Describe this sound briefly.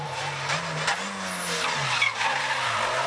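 Rally cars at full race pace, engines revving hard, pitch climbing through each gear and dropping on every shift and on braking, with tyre squeal in the corners. Several cars go by one after another, the first a Peugeot 306 Maxi.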